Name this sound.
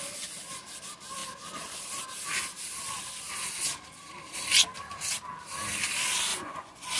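floor scrubbing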